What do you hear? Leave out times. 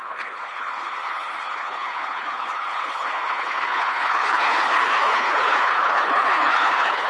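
Road traffic passing on a wet road: several cars go by one after another, each a swell of tyre hiss that rises and fades away.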